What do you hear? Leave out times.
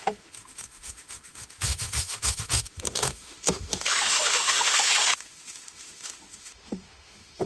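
Food-preparation handling sounds of raw fish and glass jars.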